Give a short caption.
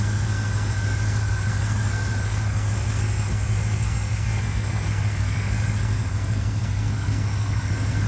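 Chevrolet small-block V8 in a 1987 Chevrolet K10 idling steadily, running on new head gaskets that replace a blown one.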